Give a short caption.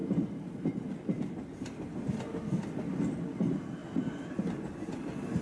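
Electric multiple-unit passenger train running slowly out over station pointwork.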